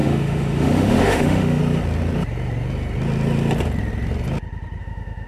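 Honda Africa Twin's parallel-twin engine pulling the bike uphill on a dirt track, its pitch rising and falling with throttle and gear changes. About four and a half seconds in it drops suddenly to a quieter, even pulsing idle.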